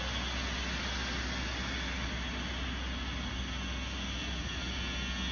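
WAG-12 twin-section electric freight locomotive moving slowly past at close range: a steady low hum and running noise with no sharp events.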